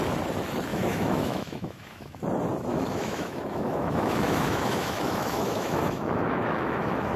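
Wind rushing over the microphone of a skier's camera during a downhill run, mixed with skis sliding over snow. The rush drops away briefly about one and a half seconds in, then comes back.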